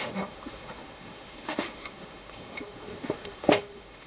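Light scattered clicks and scrapes of a thin pick working the rubber dust boot off a clutch master cylinder, with one sharper click near the end.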